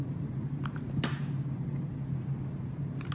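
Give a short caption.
Razor blade cutting into a block of soap: irregular crisp clicks and short scraping strokes as the blade slices and pieces break off. A steady low hum runs underneath.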